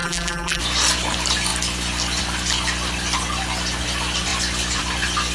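A person eating hot instant noodles: quiet wet slurping and chewing with a scatter of small mouth clicks, over a steady low hum.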